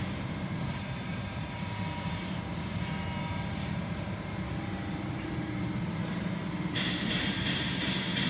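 A CNC hydraulic press brake's hydraulic power unit running with a steady hum. It is broken by two hissing bursts of about a second each, one about a second in and one near the end, after which a brighter whine joins the hum.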